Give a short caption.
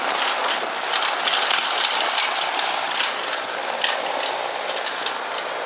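Boots wading through deep, dry snow, crunching at irregular steps over a steady rush of noise underneath.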